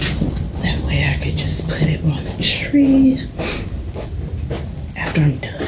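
Rustling and clicking handling noise from a hand-held phone camera being carried, with faint murmured voice fragments and a short hum-like tone about two and a half seconds in.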